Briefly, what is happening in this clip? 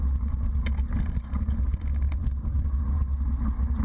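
Mountain bike riding fast over a rough, muddy and rocky trail, recorded by a GoPro HD 960 mounted on the rider or bike: a steady heavy low rumble of wind and ground vibration with constant rattling and clatter from the bike over the bumps.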